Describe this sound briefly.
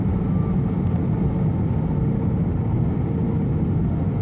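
Steady low rumble of engine and airflow noise inside an Airbus A320's cabin as it descends on approach, with a few faint steady tones over it.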